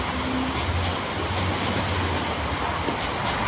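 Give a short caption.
Northern Ireland Railways Class 4000 diesel multiple unit passing at speed, a steady low rumble of underfloor diesel engines and wheels on rail.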